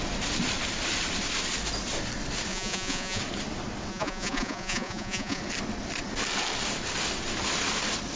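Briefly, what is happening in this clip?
Work noise of a busy outdoor soup-stall kitchen: a steady low rumble with frequent clinks and clatters of utensils and pots.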